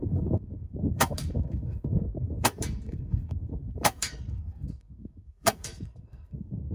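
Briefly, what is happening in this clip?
Gamo Arrow .22 calibre PCP air rifle with a fully shrouded barrel firing a string of shots, each a sharp crack, along with clicks from working the rear cocking lever, about a dozen sharp sounds in all and several in close pairs. A steady low rumble lies under them.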